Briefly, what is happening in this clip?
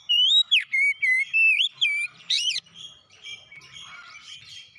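Oriental magpie-robin singing: a run of loud, varied whistled phrases with quick rising and falling glides, delivered in bursts broken by short pauses.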